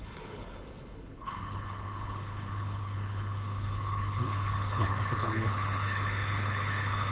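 Electric booster pump for a pressurised solar water heater switching on about one and a half seconds in and running steadily, a hum with a higher whine above it, as it pumps water into the tank. Up close it sounds noisy.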